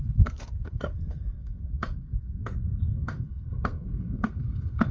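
Hammer blows at a steady pace, one sharp strike about every 0.6 seconds, as in nailing during house building, over a low steady rumble.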